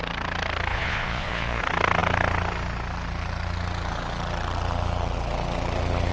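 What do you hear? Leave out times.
AH-64 Apache attack helicopter flying past.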